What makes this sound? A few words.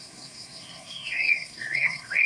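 bird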